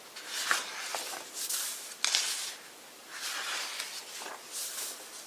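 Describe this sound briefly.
Pages of a large hardcover book being turned by hand one after another: about a dozen short papery swishes and flicks with brief pauses between.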